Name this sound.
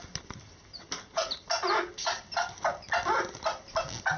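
chicks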